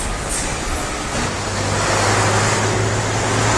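City street traffic noise: a steady wash of road noise, with a low engine hum from a nearby vehicle coming in about one and a half seconds in and getting slightly louder toward the end.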